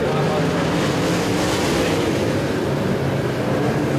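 Dirt-track modified race cars' engines running hard as a pack of cars races around the track: a steady, dense engine drone.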